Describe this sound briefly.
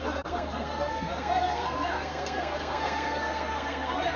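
Continuous speech: people talking, with a woman speaking into a microphone, in a language the recogniser did not transcribe.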